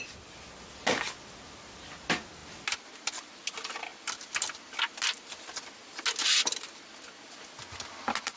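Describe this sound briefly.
Metal barbell weight plates clinking and clanking against each other as they are lifted off the board and stacked.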